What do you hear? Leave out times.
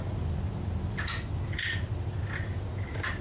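Irregular small clicks and light knocks of an old spinning fishing reel being handled and worked, its new 3D-printed gear just fitted.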